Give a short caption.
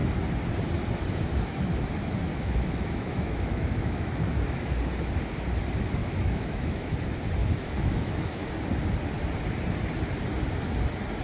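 Surf breaking steadily on a beach in a rough sea, with wind rumbling on the microphone.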